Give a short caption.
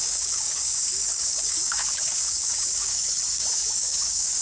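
A steady high-pitched hiss of creekside ambience, with a few faint splashes and knocks as hands work a hook line in shallow water.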